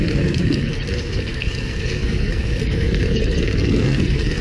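Steady low rumble of the fishing boat's engine running, with a hiss of water and spray along the hull.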